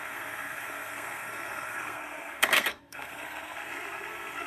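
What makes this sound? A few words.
disk changer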